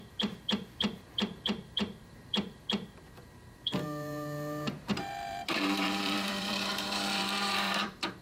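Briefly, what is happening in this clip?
BioTek ELx405 plate washer mechanism running faintly.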